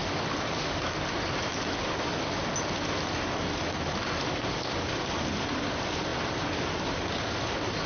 Carrer de Joan Blanques, Barcelona, España - Rain15042020BCNLockdown
Recorded from a window in Barcelona during the COVID-19 lockdown. Raw field recording of rain and some street noises, such as cars and birds. Made using a Zoom H2.
Barcelona, Catalunya, España